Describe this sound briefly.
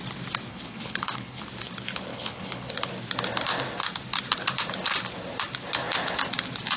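Many small sharp clicks and ticks of plastic and metal parts being handled as a cordless drill motor is refitted to its plastic planetary gearbox housing and its screws are turned by hand.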